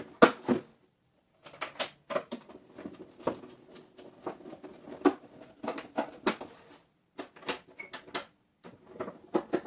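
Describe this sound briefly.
Plastic rear casing of a CRT television being handled and fitted back over its chassis, with many scattered knocks, clicks and scraping.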